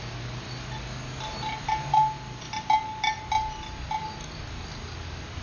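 Light metallic ringing: a series of about eight short bell-like clinks over two and a half seconds, with the loudest a little past the middle.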